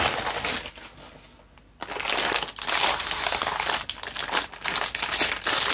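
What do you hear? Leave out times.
Plastic packaging crinkling and rustling in the hands as it is unwrapped: a plastic mailer bag, bubble wrap and clear plastic bags. The noise comes in irregular handfuls.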